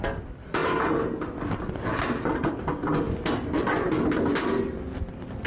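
Sheet-metal panels of a metal rollaway nest box clattering and knocking as a side panel is handled and fitted into place. A quick run of knocks and rattles starts about half a second in.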